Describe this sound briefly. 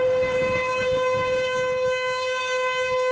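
Outdoor tornado warning siren sounding a loud, steady tone held on one pitch, the alert for a tornado warning.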